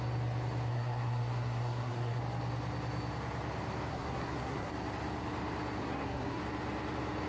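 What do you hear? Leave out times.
Ship's engine room machinery running.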